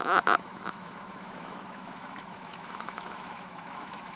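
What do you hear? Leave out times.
Water lapping and splashing against the hull of an inflatable boat over a low steady hum.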